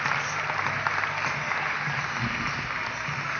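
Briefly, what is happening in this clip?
Audience applauding steadily, with no break, as a speaker is welcomed onto the stage.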